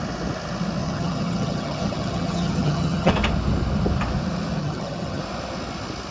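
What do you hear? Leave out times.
2019 Wacker Neuson ET145 excavator's diesel engine running as the boom, arm and bucket are worked hydraulically, its sound swelling and easing with the movements. A few short clicks sound through it.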